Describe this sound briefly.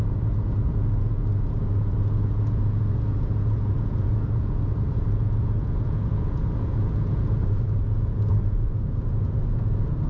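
Inside the cab of a VW T5 Transporter, its 1.9 TDI four-cylinder diesel runs under load at high motorway speed, a steady low drone with road and wind noise.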